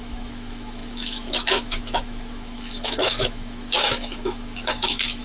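Scissors cutting open a small paper mailer package, with irregular short snips, crinkles and rustles of the packaging.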